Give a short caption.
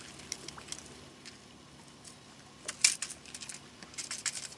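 Fishing tackle being handled: a spinning reel and lure gear clicking and clattering.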